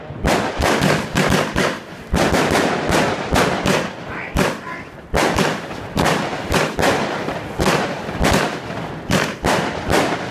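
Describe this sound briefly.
Weco Black Ice 47-shot firework cake firing.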